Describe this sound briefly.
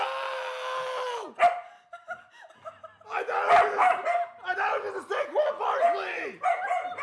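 People screaming in excitement.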